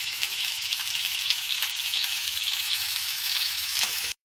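Tandoori-marinated chicken legs sizzling in oil on a flat griddle (tawa) over a low flame, browning after the marinade's liquid has cooked off. A steady sizzle that cuts off suddenly near the end.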